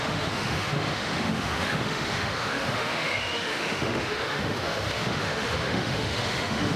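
A pack of 1/10-scale electric 2WD modified RC buggies racing, their brushless motors whining up and down in pitch over a steady hiss, echoing in a large hall.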